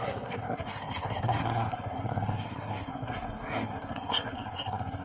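Royal Enfield Himalayan's single-cylinder engine running steadily, with scattered light clicks and rattles over it.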